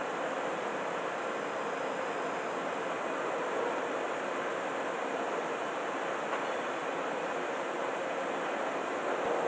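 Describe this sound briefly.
Steady, loud machinery noise on an offshore drilling rig's drill floor.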